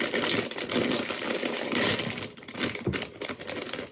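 A foil-lined Lay's crisp bag crinkling and crackling as it is handled and torn open: a dense run of crackles with a louder one about two seconds in, quieter toward the end.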